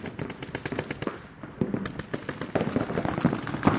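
Paintball markers firing rapid shots in quick succession, many cracks a second, thinning out briefly about one and a half seconds in before picking up again.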